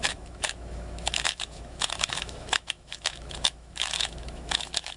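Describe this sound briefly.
Valk 3 3x3 speedcube, factory-lubed and tensioned, being turned by hand.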